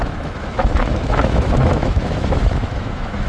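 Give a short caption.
Wind buffeting the microphone: a heavy low rumble with scattered crackles and knocks.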